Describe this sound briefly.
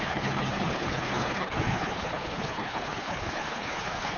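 Roadside traffic noise.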